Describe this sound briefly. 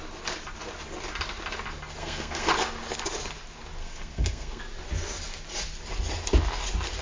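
Hands working a foam cheek pad loose from inside a full-face motorcycle helmet.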